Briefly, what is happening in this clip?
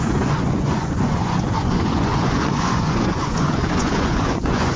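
Wind blowing hard across the microphone on the deck of a sailing yacht under sail, with the rush of choppy sea water along the hull. It holds steady throughout.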